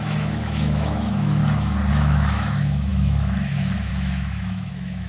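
A Douglas C-47 Dakota's two piston radial engines with propellers running at power as the aircraft passes close by, with a throbbing beat. The sound swells to its loudest about halfway through, then begins to fade.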